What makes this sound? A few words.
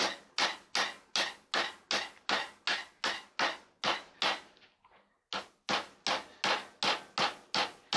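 hammer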